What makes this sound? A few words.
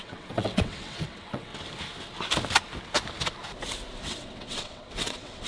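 movement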